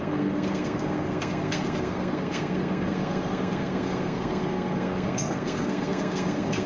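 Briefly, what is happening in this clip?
Scania OmniLink bus engine idling steadily, heard from inside the saloon.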